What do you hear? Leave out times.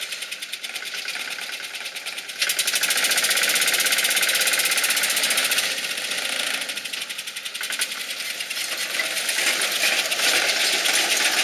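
Small off-road vehicle's engine running with a fast, even clatter.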